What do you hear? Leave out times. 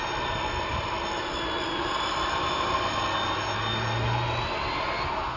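Electric polisher buffing a boat's painted hull with polishing compound.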